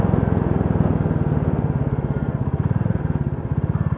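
Royal Enfield Classic 350's single-cylinder engine running at low road speed, with an even, distinct firing beat. The beat softens through the first part and grows stronger and more regular again near the end.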